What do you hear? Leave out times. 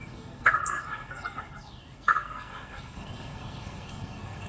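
Wild turkey hen cutting.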